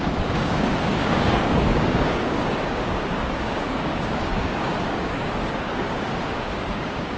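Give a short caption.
Small surf breaking and washing up onto a sandy beach in a steady rush, with wind buffeting the microphone.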